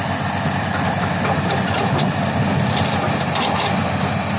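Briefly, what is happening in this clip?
Diesel engines of a Komatsu hydraulic excavator and a crawler bulldozer working, a steady engine drone with scattered clanks and knocks.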